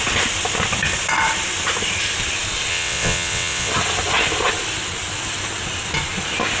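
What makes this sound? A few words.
meat in pot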